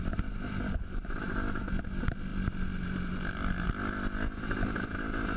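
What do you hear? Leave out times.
A Yamaha four-stroke dirt bike's engine running along a rough dirt trail, the throttle opening and easing off so the pitch rises and falls, with occasional knocks from bumps in the track.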